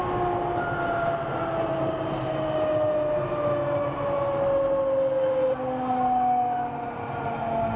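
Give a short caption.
Running sound inside a JR 207 series 1000-subseries electric train's motor car: the motor whine, several tones together, falls slowly and steadily in pitch as the train slows, over rumbling wheel and track noise.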